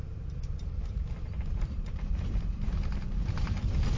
Denali bus, Alaska
ride on the last bus in Denali national park for 2008 season